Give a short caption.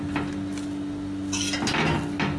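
Metal spoon scraping and knocking against a pan and a ceramic plate as thick mashed potato-and-vegetable mixture is scooped out: a handful of short scrapes and taps.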